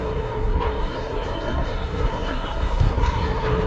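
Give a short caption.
Wind buffeting the microphone of a camera on a moving bicycle, over steady road and tyre noise.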